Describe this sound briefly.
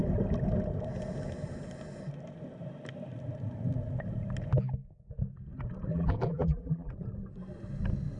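Muffled underwater noise through an action camera's waterproof housing: a steady low rumble with water gurgling and sloshing.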